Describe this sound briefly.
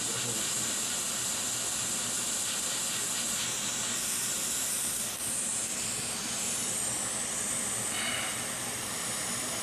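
Quick 861DW hot air rework station blowing a steady hiss of hot air, reflowing a replacement chip onto a MacBook logic board.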